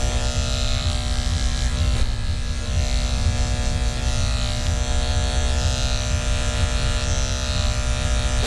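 Cordless electric hair clippers running steadily as the barber cuts along the side of the head, with a brief louder knock about two seconds in.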